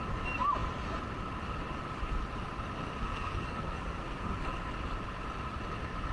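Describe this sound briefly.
Steady rush of whitewater river heard from a raft on the rapids.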